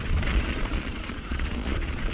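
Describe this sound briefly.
Mountain bike riding down a wet trail.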